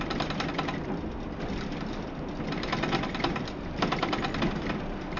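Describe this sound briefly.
Running sound of a Hino PDG-KV234N2 city bus.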